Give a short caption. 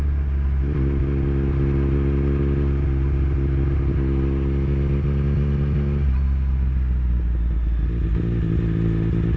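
2021 Yamaha MT-09's 890 cc inline three-cylinder engine running through an Akrapovic carbon full-system exhaust with no dB killer, heard from on board while riding. It holds a steady drone at cruising speed.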